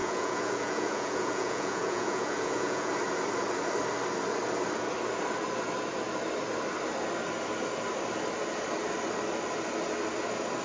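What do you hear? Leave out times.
Shower water running steadily, a continuous spray hiss.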